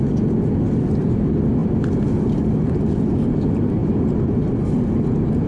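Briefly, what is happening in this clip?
Steady low cabin noise of an airliner in flight: engine and airflow noise at an even level.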